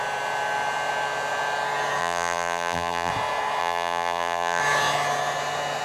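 Electric hot air gun running steadily, its fan blowing with a steady motor whine, heating heat-shrink tubing over a soldered wire joint. It swells slightly about five seconds in.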